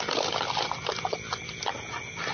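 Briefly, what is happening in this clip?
Crinkling, crackling plastic and handling clicks as hands work a clear plastic bottle used to hold caught young frogs, coming in irregular clusters of sharp clicks, over a faint steady high chirring of night insects.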